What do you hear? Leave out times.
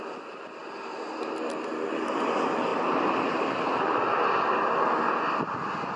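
Turbofan engines of an Embraer 175 airliner landing.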